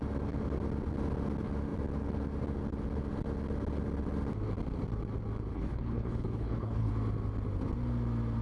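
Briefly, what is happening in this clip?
Motorcycle engine running under way. Its note falls as the bike slows.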